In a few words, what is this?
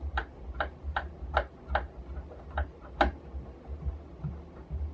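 nut on threaded rod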